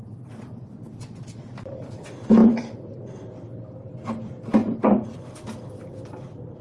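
Heavy pieces of branch wood knocking on a wooden workbench as they are handled and set down: one clear knock about two and a half seconds in, then two more close together about two seconds later.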